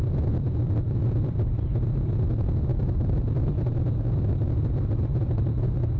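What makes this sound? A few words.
rumble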